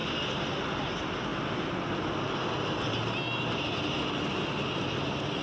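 Steady outdoor traffic noise: a constant rumble and hiss of passing road vehicles, with a steady high-pitched hum over it.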